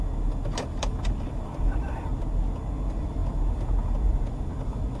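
Low, steady rumble of a car driving slowly, heard from inside its cabin. Three sharp clicks come about a second in and another near the end.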